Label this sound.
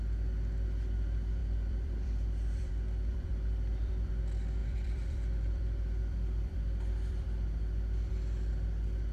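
marker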